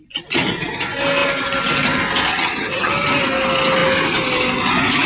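Diesel tipper truck engine running as the truck drives across a dirt site. The sound starts about half a second in with a sharp click, then holds steady, with a couple of knocks near the end.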